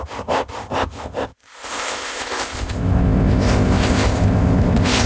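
Pole saw cutting through a tree limb in quick back-and-forth strokes, about four a second. After a brief break a compact Kubota tractor's diesel engine starts running steadily and becomes the loudest sound.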